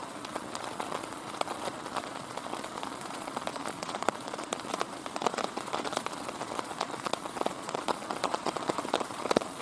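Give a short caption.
Rain falling steadily, with many individual drops ticking close by.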